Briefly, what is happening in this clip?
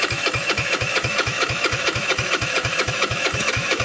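Small engine running with an even, fast beat.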